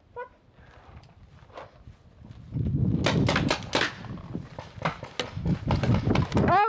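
Paintball markers firing an irregular string of sharp pops, several a second, from about two and a half seconds in, over a low rumble. A short voiced cry comes near the end.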